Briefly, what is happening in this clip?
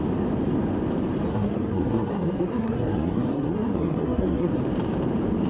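Cabin noise of an Airbus A320 moving along the runway on its take-off run: the jet engines and the rolling of the aircraft, heard from inside as a loud, steady noise with no break.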